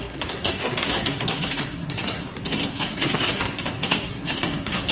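Hailstones pelting a wooden deck in a dense, steady clatter of rapid small impacts.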